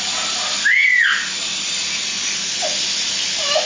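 Water spraying from a garden hose nozzle onto a patio, a steady hiss, with a toddler's short high squeal about a second in that rises and falls in pitch.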